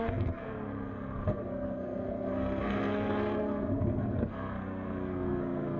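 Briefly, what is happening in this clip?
Ferrari FF's V12 heard through a Tubi Style exhaust while driving, recorded right at the tailpipes. The engine note climbs in pitch under acceleration and drops back sharply at each upshift, several times over.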